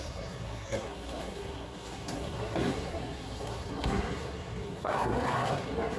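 Bowling alley noise: a steady low rumble of rolling bowling balls broken by sharp crashes of balls into pins, three of them about two and a half, three and a half and four and a half seconds in, the last followed by about a second of pin clatter.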